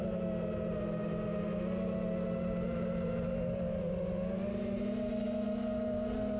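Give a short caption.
FPV freestyle quadcopter's motors and propellers whining at a steady pitch.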